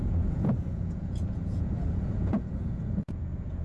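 Steady low rumble of a road vehicle in motion, heard from inside its cabin. The sound cuts out for an instant about three quarters of the way in.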